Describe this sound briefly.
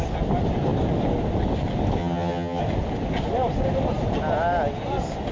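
Steady low rumble of wind buffeting the microphone, with people's voices in the background.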